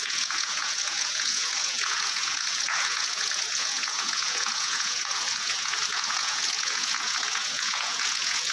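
Heavy rain falling steadily on wet stone-tiled paving, a dense, even hiss of drops splashing on the flooded surface.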